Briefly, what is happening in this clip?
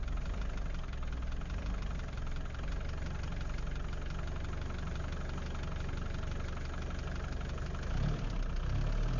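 A few sharp clicks and knocks.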